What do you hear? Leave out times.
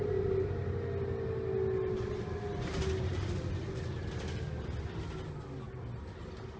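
Detroit Diesel Series 50 diesel engine of a New Flyer D40LF bus, heard from inside the cabin.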